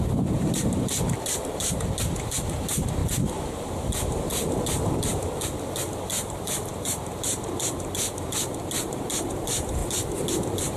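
Hand trigger sprayer squirting onto tomato plants in rapid, evenly spaced hissing squirts, with leaves rubbing and rustling and a low rumble of wind on the microphone.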